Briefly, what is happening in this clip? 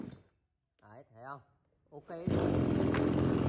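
Two-stroke petrol chainsaw with a 55 cm bar being revved.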